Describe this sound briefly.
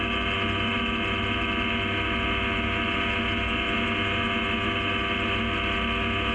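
Gyrocopter's engine and propeller running at a steady, unchanging speed, one continuous droning note.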